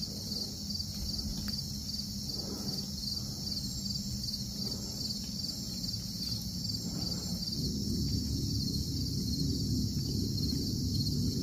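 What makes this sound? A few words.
insects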